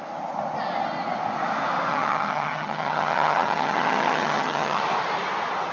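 A passing vehicle: a steady rushing noise that swells to a peak about four seconds in and then fades.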